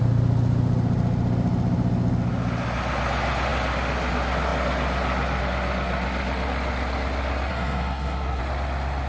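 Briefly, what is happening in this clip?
Turbocharged Caterpillar 3208 V8 diesel of a mini semi truck running, heard from outside as a broad rush over a low engine hum.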